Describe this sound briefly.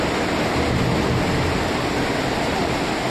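Heavy rain pouring down in a steady, dense hiss.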